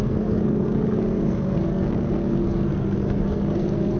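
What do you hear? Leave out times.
Turbocharged 2.0-litre four-cylinder engine pulling at full throttle at high autobahn speed, heard from inside the car.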